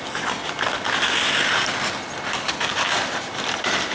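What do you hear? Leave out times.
Scissors snipping through a sheet of baking paper, with repeated short cuts and the paper crinkling and rustling as it is lifted and trimmed.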